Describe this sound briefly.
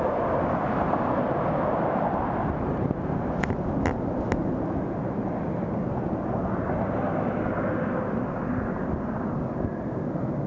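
Boeing P-8 Poseidon's twin CFM56 turbofans as it flies low overhead on landing approach with gear down.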